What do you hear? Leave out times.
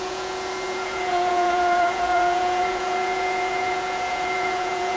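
Table-mounted router motor running at speed with a steady high whine as a cast acrylic sheet is fed past the bottom-cleaning bit.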